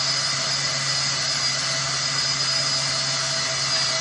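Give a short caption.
Countertop blender motor running steadily at a constant speed, with an even mechanical hum and whirr.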